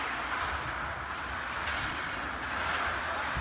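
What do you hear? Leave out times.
Game sounds in an arena.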